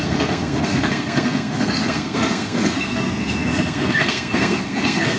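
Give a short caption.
Freight train cars rolling steadily past: a continuous rumble of steel wheels on rail with repeated clickety-clack as the wheels pass over rail joints.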